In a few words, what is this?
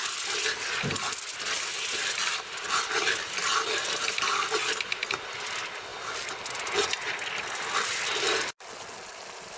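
boiling syrup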